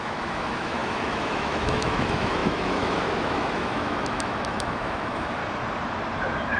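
Steady city street traffic noise, rising over the first couple of seconds and then holding level.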